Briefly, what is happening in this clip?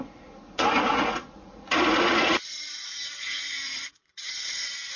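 Small clicks and scraping of tool work on a plastic leaf-vacuum housing.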